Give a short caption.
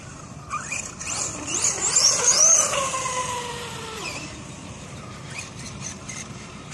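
Electric RC monster truck's motor whining in several bursts, rising in pitch as it speeds up and falling as it slows.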